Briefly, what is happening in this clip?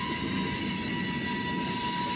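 Freight train wheels squealing as a manifest's cars roll through the tight curve of a track wye, with several steady high tones over the low rumble of the passing cars.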